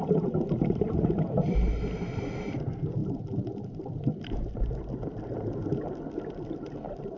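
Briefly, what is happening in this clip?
Scuba regulator breathing heard underwater through the camera's housing: long stretches of bubbling from exhaled air, broken by three short hisses of inhalation.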